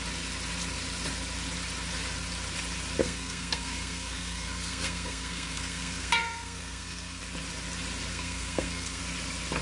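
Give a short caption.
Lamb chunks sizzling as they brown in hot oil in an aluminium pot.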